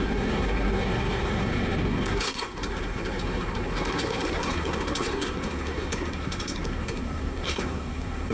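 John Deere tractor engine idling with a steady low-pitched run. It drops to a quieter level about two seconds in and comes back louder about eight seconds in.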